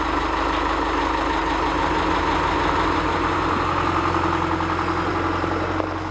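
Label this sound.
backhoe engine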